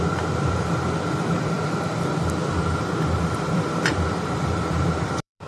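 Steady background noise: hiss over a low, uneven rumble with a thin steady hum. There is one light tick about three and a half seconds in, and the sound cuts out briefly near the end.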